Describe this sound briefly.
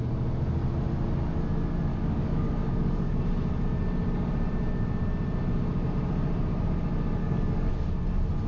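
Inside a moving city transit bus: steady engine and road rumble.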